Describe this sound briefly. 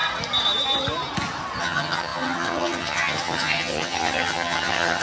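Many young voices talking and calling over one another.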